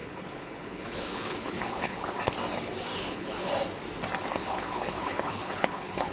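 Wooden spatula stirring and scraping a thick coconut paste around a nonstick pan. It makes a steady rubbing sound with scattered light ticks where the spatula knocks the pan, the sharpest about two seconds in.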